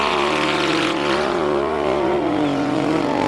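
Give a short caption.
Hill-climb motorcycle engine revving hard under load as it climbs a steep slope, its pitch rising and falling with the throttle.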